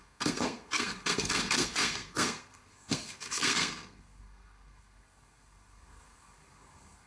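Plastic blister packs on cardboard backing cards being shuffled and picked up off a table: a quick run of crackles and taps that starts about half a second in and lasts about four seconds.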